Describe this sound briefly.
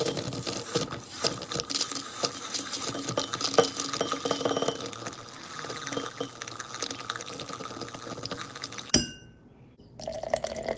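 Handheld battery milk frother whirring and rattling in a drinking glass as it whisks green tea powder into cream.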